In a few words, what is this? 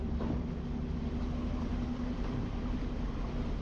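boat engine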